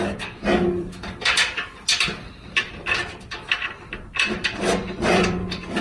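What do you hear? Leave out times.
Irregular metallic clicks, knocks and scrapes as the steel bottom shelf of a flat top grill is handled and bolted onto the frame legs by hand.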